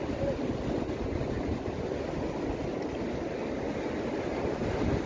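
Wind rumbling on the microphone over the steady wash of ocean surf.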